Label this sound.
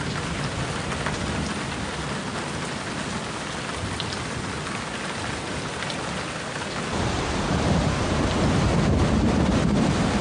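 thunderstorm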